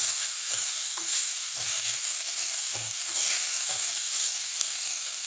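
Chopped ginger and dal sautéing in hot oil in a clay pot, a steady sizzle, while a wooden spatula stirs and scrapes through it with soft knocks against the pot now and then.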